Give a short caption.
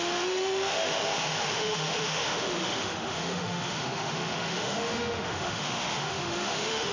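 Several demolition derby car engines revving hard at once, their pitches rising and falling over one another, loud and continuous.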